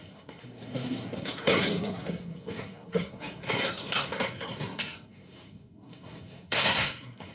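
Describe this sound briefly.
Dishes and cutlery clinking and clattering as clean dishes are lifted out of a dishwasher's racks, with three louder knocks.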